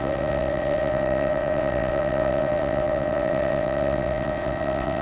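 Bell 206 helicopter in flight, heard from inside the cabin: steady, loud turbine and rotor noise under a strong whining tone. The whine dips briefly just after the start, then holds and creeps up in pitch near the end.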